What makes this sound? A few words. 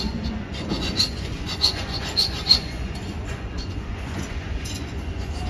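metal file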